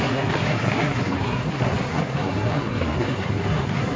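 Royal Enfield Bullet motorcycle's single-cylinder engine running steadily while cruising on the road, mixed with wind rushing over the microphone.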